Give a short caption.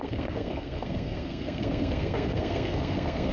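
Mountain bike riding fast down a leaf-covered dirt trail: tyres rumbling and the bike rattling over bumps, with wind noise on the microphone, getting louder as speed builds.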